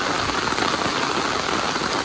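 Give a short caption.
Heavy rain falling, a steady, even hiss that holds without a break.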